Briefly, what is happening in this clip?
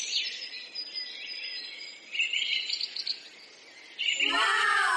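Birds chirping and twittering steadily.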